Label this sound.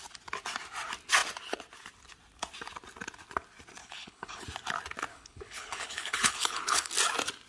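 tape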